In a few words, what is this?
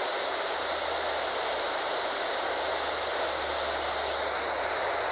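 TV static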